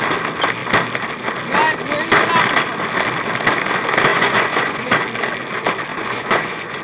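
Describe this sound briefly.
Shopping cart rolling fast over a concrete sidewalk.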